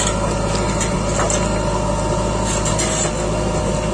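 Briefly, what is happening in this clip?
JCB 3DX Eco backhoe loader's diesel engine running steadily with a held hydraulic whine as it works.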